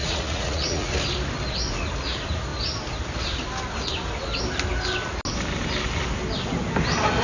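Outdoor ambience: a short high chirp repeating about twice a second over a faint low hum, with a soft rustle near the end.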